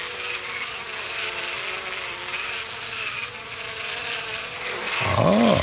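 Flies buzzing steadily around a rotting, maggot-infested kudu carcass. Near the end the buzz grows louder, its pitch rising and then falling.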